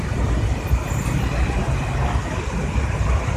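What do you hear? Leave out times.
Steady low background rumble with a hiss above it and no distinct events.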